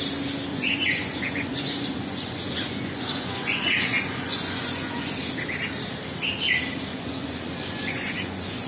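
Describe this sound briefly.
Duckling peeping.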